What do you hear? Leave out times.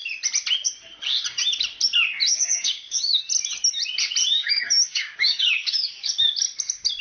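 Chestnut-capped thrush (anis kembang) singing loudly and without let-up: a continuous stream of rapid, varied whistled phrases and chirps, with hardly a pause.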